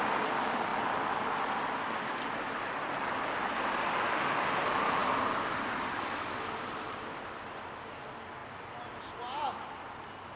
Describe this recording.
Recording of a bus engine stalled, birds flying and flapping, vehicles passing, car door opening, rollers on the sidewalk, distant group chatter, pedestrians walking, running child.